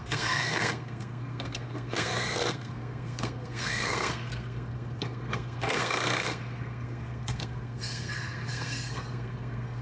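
Cordless impact driver backing out 8 mm screws from plastic HVAC ductwork in several short runs of about half a second each, each rising in pitch. A fainter run comes near the end.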